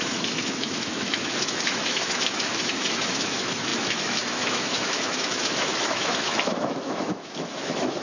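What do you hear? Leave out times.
Steady rain falling during a thunderstorm.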